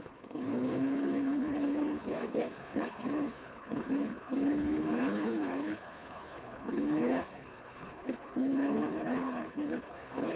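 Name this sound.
dirt bike engine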